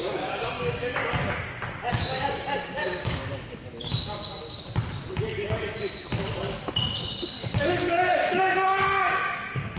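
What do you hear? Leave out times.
Live basketball game sounds in a sports hall: the ball bouncing on the hardwood court amid many short knocks and squeaks, with players and bench calling out.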